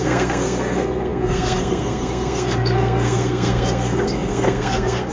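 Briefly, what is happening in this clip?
Turbo diesel engine of a John Deere 310SE backhoe loader running under working load, its note shifting as the backhoe digs and pries at a large tree stump. A few sharp knocks come through.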